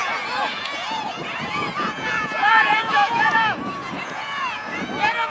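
Several voices yelling and cheering at once, high-pitched shouts overlapping as spectators urge on a ball carrier in a football game. The shouting gets louder about halfway through and peaks again near the end.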